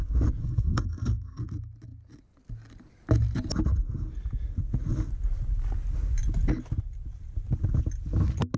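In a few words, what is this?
wind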